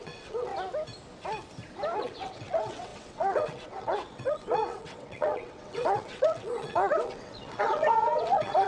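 Dogs barking again and again, the barks coming thicker and louder near the end.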